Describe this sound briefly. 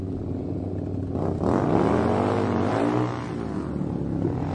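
Toy RC rock-crawler monster truck's electric motor and gearbox whining as it is driven over dirt.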